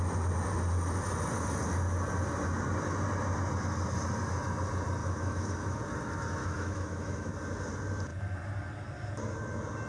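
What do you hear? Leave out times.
VIA Rail F40PH-4 diesel locomotive and its stainless-steel passenger cars running through the station.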